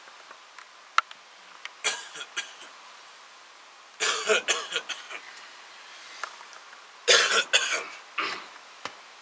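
Men coughing and clearing their throats: several short rough bursts, about one and a half seconds in, near the middle, and twice near the end.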